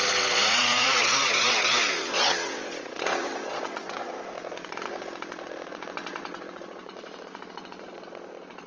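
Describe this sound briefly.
Gas chainsaw cutting into a standing tree trunk at full throttle, the engine pitch sagging and rising as the chain works through the wood.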